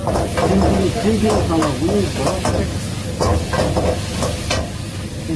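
Food stir-frying in a wok over a high gas flame: steady sizzling, with a metal ladle scraping and knocking against the wok several times, the sharpest knocks about three and a half seconds in and near the end.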